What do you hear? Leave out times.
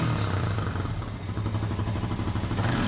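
Honda TRX 400 quad's single-cylinder four-stroke engine idling steadily just after starting.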